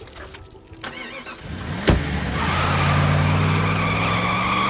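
A sharp bang about two seconds in, then a car engine revving and accelerating, its pitch rising steadily as the car pulls away.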